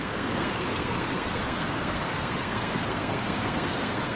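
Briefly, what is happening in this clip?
Fast, muddy floodwater rushing through a flooded creek channel: a strong, steady rush of water.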